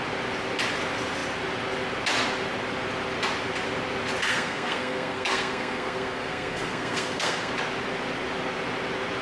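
A tape measure being worked against a car's steel hood, giving about seven short sharp clicks and taps, the loudest a little over two seconds in. A steady machine hum runs under them.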